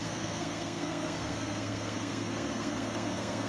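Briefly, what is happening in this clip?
Claas Lexion combine harvester with a corn header driving past at close range, its diesel engine and running gear making a steady heavy mechanical drone that swells a little as the machine goes by.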